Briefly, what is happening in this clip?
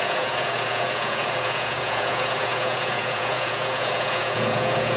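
Vertical bandsaw running, its blade ripping slowly along brass bar stock: a steady motor hum with the hiss of the cut.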